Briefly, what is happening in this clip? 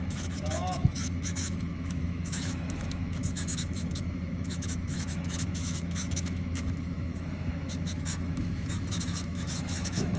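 Felt-tip marker writing on cardboard: short scratchy pen strokes in bursts, with brief pauses between words.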